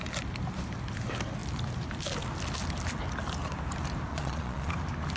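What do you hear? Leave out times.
Dog chewing a whole raw fish: irregular wet clicks and crunches of teeth on flesh and bone, over a low steady rumble.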